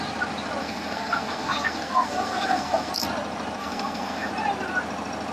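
Scattered distant voices and shouts from a large crowd over a vehicle engine idling steadily close by.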